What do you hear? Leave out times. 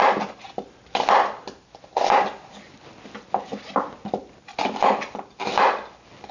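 Kitchen knife cutting an onion into wedges on a wooden cutting board.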